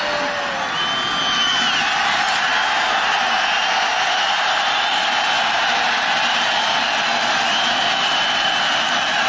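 Large football stadium crowd making a steady din of many voices, with scattered shouts standing out over it. The noise grows a little louder about one and a half seconds in and then holds.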